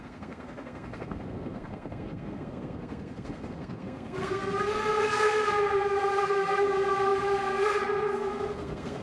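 Steam locomotive 99 7236, a Harz narrow-gauge 2-10-2 tank engine, approaching with the rushing noise of its running. About four seconds in it gives one long, steady blast on its steam whistle, lasting about four seconds, the loudest sound.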